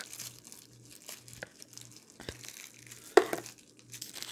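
Cardboard box being opened and a plastic wrapper crinkled as a small adapter is unwrapped, with scattered crackles and one sharp click about three and a half seconds in. The crinkling grows denser near the end.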